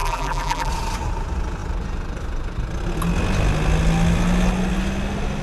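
Car engine running with a steady low rumble. About halfway through, a low engine note sets in and rises slowly in pitch.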